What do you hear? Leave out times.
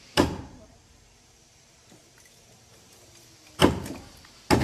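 Repeated blows of a tool on wood.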